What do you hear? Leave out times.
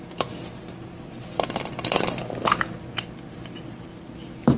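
Small hard plastic toys being handled.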